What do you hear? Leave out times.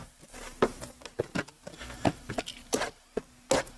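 Sealed cardboard trading-card boxes being handled and set down on a table: scattered light taps and knocks.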